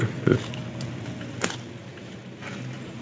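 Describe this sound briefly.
Plants and leaves rustling, with a few sharp handling clicks and knocks as the stems are pushed aside.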